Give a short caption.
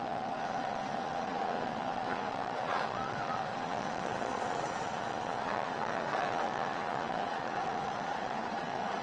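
Steady outdoor background noise with a constant low hum, like distant traffic.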